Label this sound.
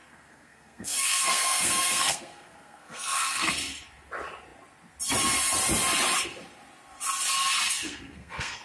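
cross-cut saw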